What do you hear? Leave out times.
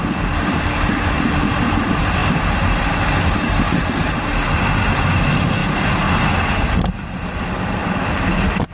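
Motorcycle riding at highway speed: a Yamaha YBR 125G's single-cylinder four-stroke engine runs hard under rushing wind on the microphone.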